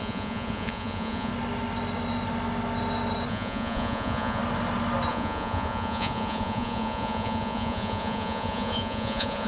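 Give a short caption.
Tractor engine running steadily as it pulls a Nordsten seed drill through a field, slowly fading as it moves away.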